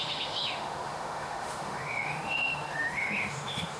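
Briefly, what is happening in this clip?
Wild birds singing outdoors.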